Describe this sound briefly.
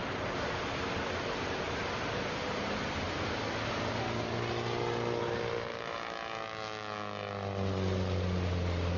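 Pitts aerobatic biplane's piston engine and propeller buzzing through aerobatic manoeuvres.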